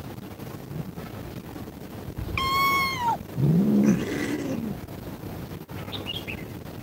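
Cats meowing: a short, high-pitched meow about two and a half seconds in, dipping at its end, followed at once by a lower, longer meow that rises and falls.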